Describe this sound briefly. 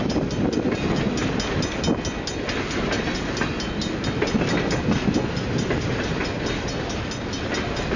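Freight train rolling past close by: a loud rumble and clatter of boxcar wheels on the rails.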